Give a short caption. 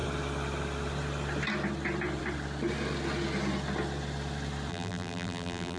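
Hitachi ZX-30 mini excavator's diesel engine running steadily while the machine moves its boom and slews. A few sharp knocks come from the machine.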